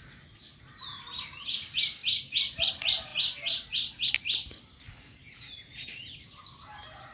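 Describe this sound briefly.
Steady high-pitched drone of crickets or other insects.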